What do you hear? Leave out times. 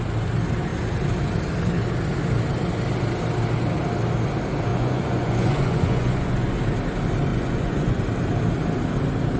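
AVW tunnel car wash heard from inside a car on the conveyor: steady spraying on the car over a low rumble of wash machinery.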